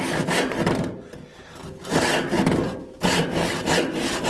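Hand crosscut saw with too much set sawing across a board in repeated strokes, with a lighter stretch about a second in. It sounds aggressive, taking a lot of wood, because the teeth are set too wide.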